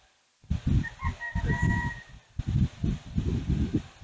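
A low, uneven, gusting rumble of wind on the microphone, with a distant rooster crowing faintly about a second in.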